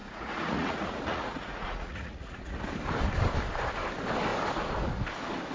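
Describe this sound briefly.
Wind buffeting an action-camera microphone while skiing, mixed with the hiss of skis sliding over snow that swells and fades in waves.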